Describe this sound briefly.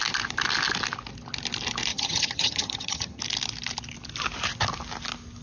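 A cat eating dry kibble close to the microphone.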